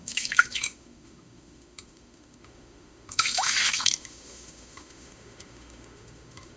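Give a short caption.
Liquids poured from small glass bowls into a stainless steel saucepan.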